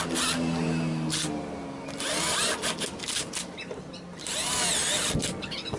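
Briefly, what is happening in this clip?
A cordless drill runs in short bursts as it drills small holes into a wooden board.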